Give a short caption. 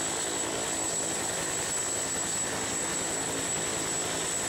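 Mil Mi-8/Mi-17-type military helicopter flying overhead at height: a steady rotor and turbine drone that holds an even level.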